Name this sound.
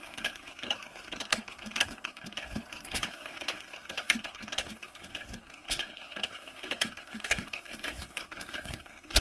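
stationary engine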